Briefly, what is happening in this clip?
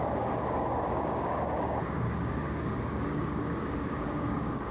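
Steady low outdoor background rumble with no distinct events.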